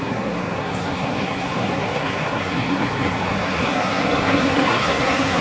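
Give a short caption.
JCB tracked excavator's diesel engine running steadily as it digs and swings, with a steady whine that changes pitch a few times.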